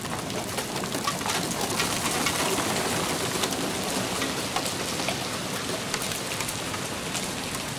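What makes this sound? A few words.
rain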